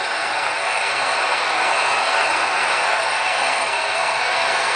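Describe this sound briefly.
HO scale model freight train rolling past, a steady whirring rush with a thin whine over it.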